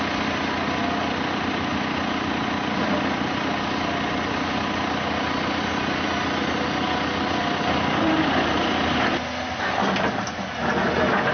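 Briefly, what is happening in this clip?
Diesel engine of a Doosan DX225LC tracked excavator running.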